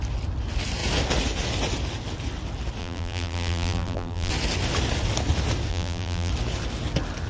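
Outdoor riverside background noise: a steady hiss over a low rumble, with a few faint clicks.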